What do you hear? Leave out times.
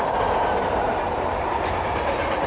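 Container freight train hauled by an electric locomotive passing through a station.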